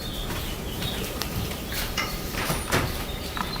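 A few soft clicks of a metal spoon against a small ceramic bowl as a baby is spoon-fed, with a faint high bird chirp in the background.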